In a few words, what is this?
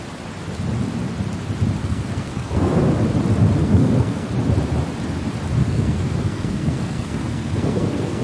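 thunderstorm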